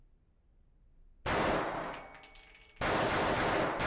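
UTAS UT9M 9×19 mm carbine fired rapidly: a short string of shots about one and a half seconds in, then a longer string from about three seconds in with a brief break just after four seconds. A high ringing lingers after the shots.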